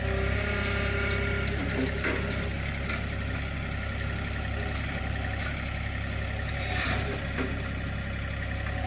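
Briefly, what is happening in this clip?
John Deere 3032E compact tractor's three-cylinder diesel engine running steadily as it drives with the loader grapple.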